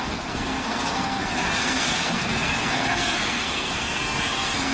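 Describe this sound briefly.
Heavy diesel excavator engine and hydraulics working steadily, with a sustained low hum and a few sharp metal knocks.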